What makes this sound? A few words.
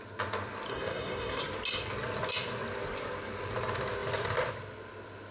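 hand mixer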